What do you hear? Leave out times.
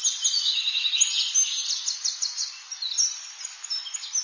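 A small songbird singing phrase after phrase of fast, high trills and chirps.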